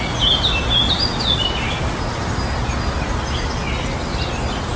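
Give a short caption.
Outdoor ambience.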